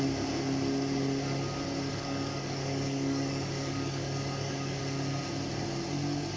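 Electric countertop blender running steadily at full speed, grinding soaked rice with water into a paste, its motor giving a loud, even hum.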